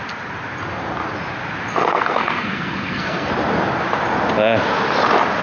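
Steady outdoor background hiss with a brief scuffling noise about one and a half seconds in, then a hesitant spoken "uh" near the end.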